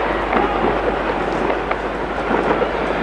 Lisbon, Portugal - New year 2016 celebrations
New year celebrations (2016), people shounting, kids yelling, motorcycle roaring, fireworks close and in the distance. Recorded in a MS stereo configuration (oktava MK012 cardioid mic + AKG CK94) into a Tascam Dr-70d.